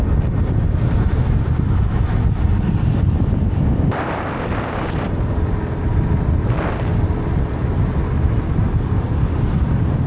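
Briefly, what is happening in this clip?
Steady rumble of a moving road vehicle.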